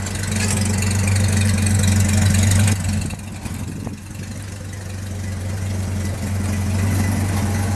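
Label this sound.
car engine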